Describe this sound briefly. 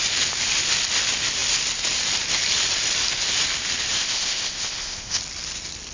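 Thin clear plastic wrapped around an apple, rubbed and crinkled by fingers close to the microphone.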